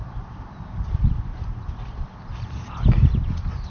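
Wind rumbling on the camera microphone, with a louder gust about a second in. From about three seconds in come irregular thumps and clicks of the camera being handled.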